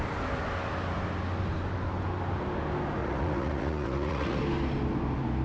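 Traffic on the BR-101 highway: vehicles passing close by in a continuous rush that swells and fades, over a steady low engine drone.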